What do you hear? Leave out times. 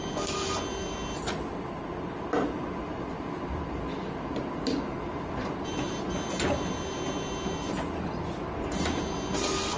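Epson TM-C6000 colour inkjet label printer printing labels: three whirring passes of its mechanism with a steady whine, broken up by several sharp clicks.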